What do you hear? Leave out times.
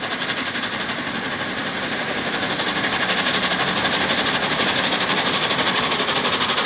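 Steam locomotive 60163 Tornado, a Peppercorn A1 Pacific, approaching and passing at the head of a passenger train.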